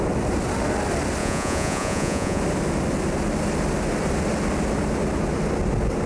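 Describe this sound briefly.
Sea waves breaking and rushing along the hull of a cargo ship in rough water, with wind buffeting the microphone: a steady, loud roar of water and wind.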